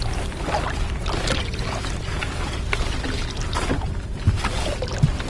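Choppy lake water lapping and slapping against the hull of a small fishing boat, with wind rumbling on the microphone and scattered knocks and rustles on board.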